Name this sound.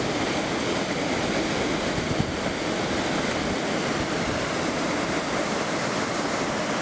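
waterfall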